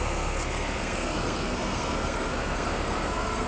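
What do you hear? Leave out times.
Steady low engine rumble with a constant hiss, typical of heavy diesel tow trucks idling.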